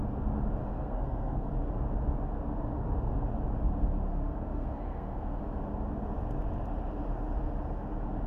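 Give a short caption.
Car driving at low speed on a city street, a steady rumble of engine and tyres on the road.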